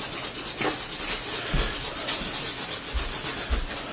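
Felt-tip marker scratching faintly across paper in quick, light back-and-forth shading strokes.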